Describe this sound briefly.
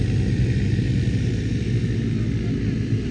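Quad bike engine running steadily while riding.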